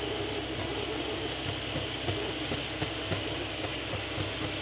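Samosas deep-frying in hot oil in a pan: a steady crackling sizzle of oil bubbling around the pastry, dotted with small irregular pops.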